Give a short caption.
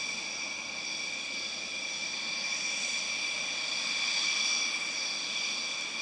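Jet engines running with a steady high-pitched whine: several held tones over a rushing hiss, swelling and easing slightly.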